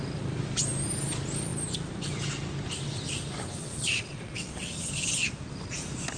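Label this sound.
animal calls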